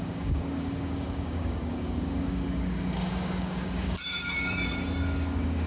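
A metal temple bell struck once about three and a half seconds in, ringing out and fading over about a second, over a steady low hum.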